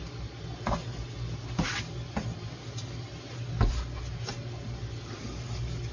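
Hands kneading sourdough dough on a floured silicone mat: faint rubbing with a few soft pats and thumps, the loudest about three and a half seconds in.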